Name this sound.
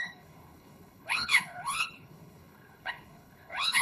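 parakeet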